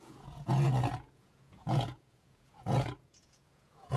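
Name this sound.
lion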